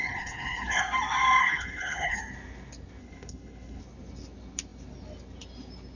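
A rooster crowing faintly, one crow lasting about two and a half seconds at the start, with another call beginning near the end.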